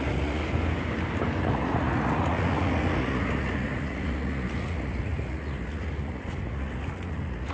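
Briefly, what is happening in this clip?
Steady rumble of distant road traffic, with a couple of faint clicks.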